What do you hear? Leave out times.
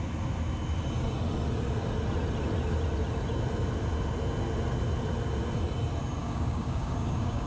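Rheem gas package unit running with its burners lit: a steady low rumble of the gas flames and draft inducer motor.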